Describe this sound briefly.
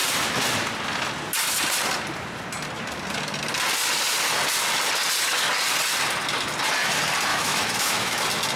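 Shopping cart wheels rolling over a concrete floor, a steady rattling clatter with a couple of brief lulls.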